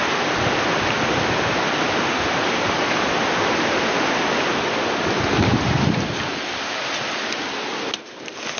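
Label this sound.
waterfall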